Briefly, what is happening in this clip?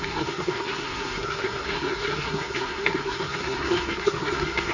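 Steady rushing of a lit gas burner under a covered iron karahi, with fine sizzling and crackling from the food cooking inside.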